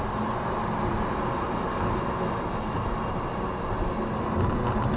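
Steady road and tyre noise of a car cruising at highway speed, heard inside the cabin, with a brief louder low rumble about four and a half seconds in.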